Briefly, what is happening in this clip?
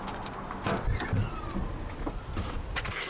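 A car boot being opened.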